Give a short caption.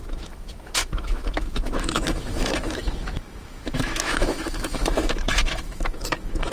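Small plastic and metal parts handled on a wooden table: irregular clicks, taps and light rattles from a Juntek VAT-1300 shunt's plastic case, circuit board, bolts and ring-terminal cables as it is taken apart and its cables reconnected.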